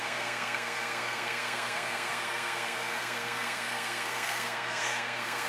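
Steady faint hiss with a low, even hum: background noise with no distinct event standing out.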